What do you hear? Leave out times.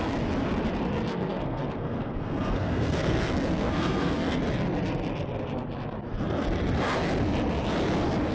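BM-30 Smerch multiple rocket launchers firing 300 mm rockets in rapid succession: a loud, continuous rushing roar of rocket motors.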